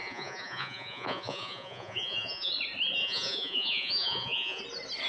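Small birds chirping, many short overlapping calls, with one sharp click a little over half a second in.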